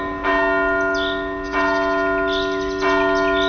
at the church. bells tolling for the deceased one
12 June 2019, 12:05